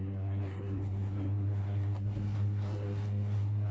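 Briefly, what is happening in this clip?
Speedboat engine running steadily at speed, a constant low hum, with water rushing and splashing along the hull and wind buffeting the microphone.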